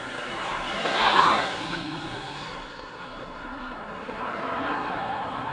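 A car passing close by: its tyre and engine noise swells to a peak about one and a half seconds in, and the engine pitch drops as it moves away. A second vehicle swells more faintly near the end.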